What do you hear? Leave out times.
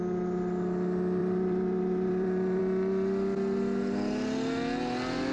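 A high-performance car engine held at steady revs.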